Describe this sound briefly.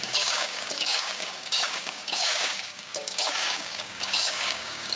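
Metal spoon tossing and stirring small green fruits coated in sugar, salt and chili in a large metal bowl.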